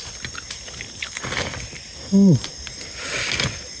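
Night insects such as crickets chirring steadily, with small clicks and a soft rustle of fingers peeling the skin off a grilled fish. About two and a half seconds in, a short voice sound falls in pitch.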